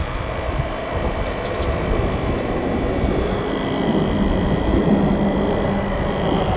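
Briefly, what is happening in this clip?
Steady rumble of road traffic from the nearby highway bridge, with wind on the microphone.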